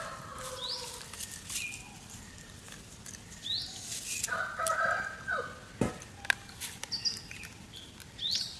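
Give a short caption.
Repeated high-pitched animal calls.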